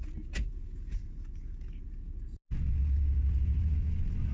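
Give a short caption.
Steady low rumble of a city bus's engine and tyres heard from inside the moving bus.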